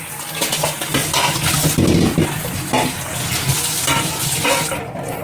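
Kitchen tap running into a perforated aluminium colander over a stainless-steel sink: a steady splashing hiss with scattered knocks and clatters of the metal colander. The sound eases off about four and a half seconds in.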